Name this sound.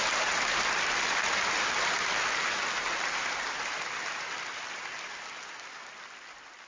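audience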